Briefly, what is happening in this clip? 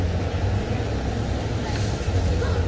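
City bus running, heard from inside the cabin near the front.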